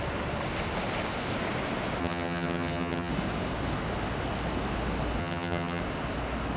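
Steady rushing noise with a low rumble underneath, typical of wind buffeting the microphone.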